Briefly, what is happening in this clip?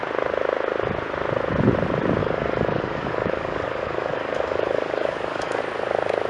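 Twin-engine turboprop military transport aircraft flying past overhead. Its propellers make a steady pulsing drone, with irregular low rumbles of wind on the microphone.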